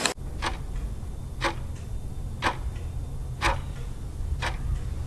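A clock ticking steadily, about once a second, over a faint low hum.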